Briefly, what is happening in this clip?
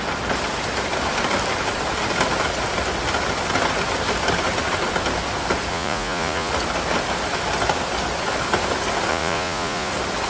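Steady rain falling: an even hiss with scattered drops tapping through it.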